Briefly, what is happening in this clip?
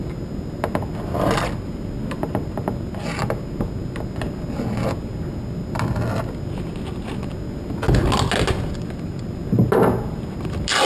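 A thin clear plastic sheet being handled and bent by hand: a quiet stretch of small clicks and taps.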